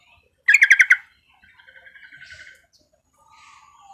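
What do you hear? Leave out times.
Female yellow-vented bulbul (trucukan) calling, the call used to lure males into answering.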